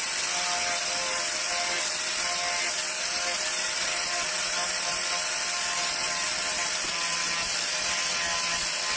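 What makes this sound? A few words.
angle grinder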